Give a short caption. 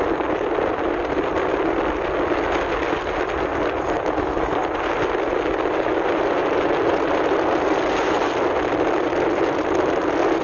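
Steady wind and road noise inside a moving car with a window open.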